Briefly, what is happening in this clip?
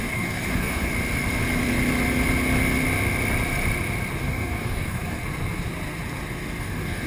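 KTM 950 Super Enduro's 950cc V-twin engine running under way, over a steady rush of wind and road noise.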